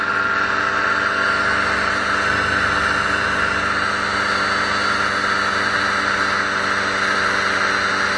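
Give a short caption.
Paramotor engine and propeller running steadily at flight power, an even unbroken drone with no change in pitch.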